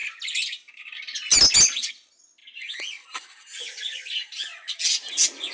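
Caged budgerigars and cockatiels chirping and chattering, with a loud burst of squawking about a second in.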